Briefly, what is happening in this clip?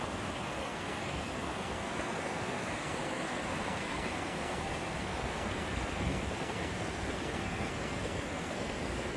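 Waterfall cascading over sandstone rocks: a steady rush of falling water.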